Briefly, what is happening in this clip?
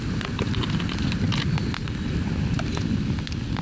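Wood campfire crackling, with sharp irregular pops scattered throughout over a steady low rumble.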